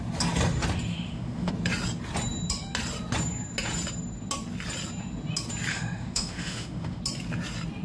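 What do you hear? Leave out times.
Metal spoon stirring pasta in a large stainless steel pot, scraping and knocking against the sides and rim at irregular intervals, some knocks ringing briefly.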